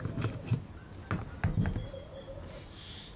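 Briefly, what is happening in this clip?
A series of short metal clicks and taps as a piston is fitted onto the connecting rod of a Robin EC10 two-stroke engine's crankshaft, over a faint steady hum.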